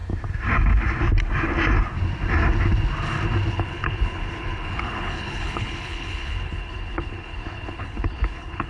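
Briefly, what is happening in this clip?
Wind buffeting a pole-mounted action camera's microphone in flight under a tandem paraglider, a constant low rumble with scattered sharp clicks and knocks from the pole and mount.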